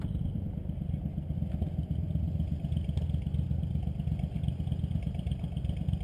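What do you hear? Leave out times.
Motorcycle engine idling with a steady low rumble close to the microphone.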